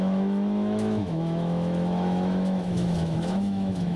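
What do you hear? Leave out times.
Seat Leon Cup race car's turbocharged 2.0-litre four-cylinder engine heard from inside the cabin under hard driving. The revs climb steadily and drop sharply at each gear change, and dip lower a few times as the car brakes and downshifts for corners before pulling away again.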